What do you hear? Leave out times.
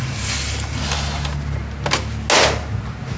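Office printer running.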